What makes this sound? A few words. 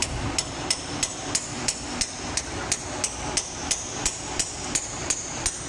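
hammer and chisel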